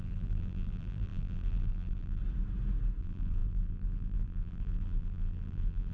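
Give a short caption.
Ford Focus ST's turbocharged 2.0-litre four-cylinder engine and road noise heard from inside the cabin while the car is driven: a loud, steady low rumble.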